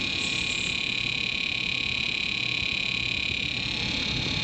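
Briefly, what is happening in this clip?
HP ProLiant ML350 G6 server's cooling fans running with a steady high-pitched whir.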